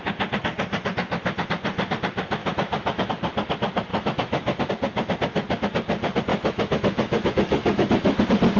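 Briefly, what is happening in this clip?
Steam locomotive 6046 working hard as it approaches.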